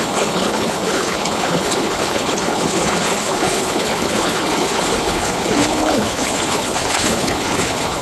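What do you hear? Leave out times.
Steady rushing of running water, like a small stream.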